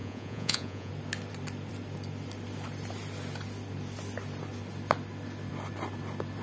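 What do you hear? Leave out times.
Cello Butterflow ballpoint pen writing cursive on a ruled notebook page: faint scratching pen strokes, with a few sharp clicks over a steady low hum.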